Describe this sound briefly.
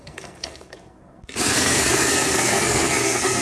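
A few clicks and knocks of the blender jar being handled.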